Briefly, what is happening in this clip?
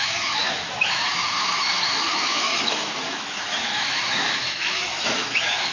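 Team Associated SC10 4x4 RC short-course truck's Novak 7.5 brushless electric motor whining, its high pitch rising sharply with each burst of throttle, several times over.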